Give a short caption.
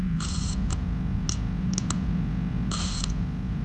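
Bare copper wire ends tapped and scraped against the pads of an LED bulb's circuit board.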